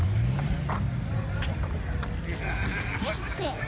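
A car engine revving up briefly at the start, a low note rising over about a second, with people's voices in the background.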